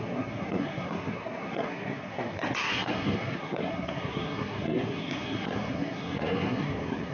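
Fireworks going off across the city: a string of sharp, irregular bangs about once a second, with a louder cluster and a hiss about two and a half seconds in, over a steady low background noise.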